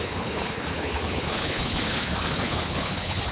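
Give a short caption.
Steady rush of heavy rain and running floodwater, with no distinct events.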